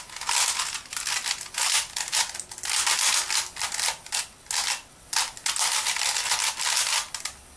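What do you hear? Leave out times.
Type C DIY 3x3 speedcube being turned fast by hand: rapid bursts of plastic clicking and clacking as the layers snap round, broken by short pauses.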